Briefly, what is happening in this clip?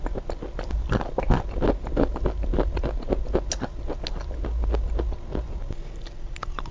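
Close-miked biting and chewing of dry white edible clay: repeated sharp crunches and crumbling snaps as chunks are bitten off and chewed.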